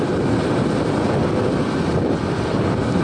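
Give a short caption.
A heavy diesel engine running steadily close by, mixed with wind buffeting the microphone.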